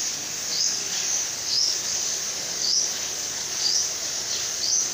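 A short, high chirp repeated evenly about once a second from a small animal, over a faint steady hiss.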